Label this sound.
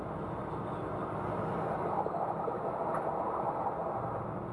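truck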